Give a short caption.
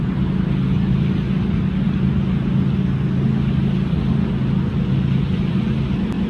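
A golf club striking the ball on a tee shot.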